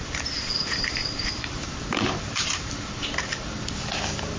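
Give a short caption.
Hands handling paper pieces, ribbon and a hot glue gun on a tabletop: small scattered clicks and taps.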